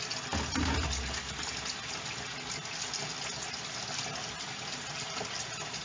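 Water running steadily from a tap into a utility sink, filling it, with a low knock about half a second in.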